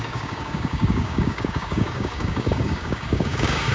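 Small motorcycle engine idling, with an even pulse of firing strokes that grows a little louder near the end.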